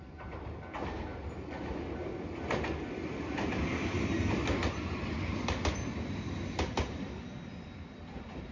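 Hiroden 5000-series Green Mover low-floor tram passing close by: a rumble that swells to its loudest in the middle and then fades, with a handful of sharp clacks as the wheels cross rail joints.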